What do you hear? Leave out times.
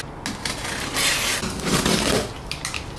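A cardboard shipping box being opened: packing tape slit along the top and the stiff cardboard flaps pulled open, with scattered scrapes, rips and rustles.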